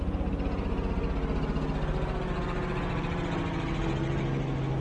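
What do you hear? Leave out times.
A steady low engine-like drone over a continuous rushing hiss.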